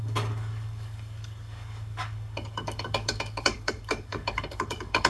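A spanner working the lock nut on a motorcycle fork damper rod clamped in a bench vise. A few single metal clicks are followed, from about halfway, by a fast, uneven run of clicks. A steady low hum sits underneath.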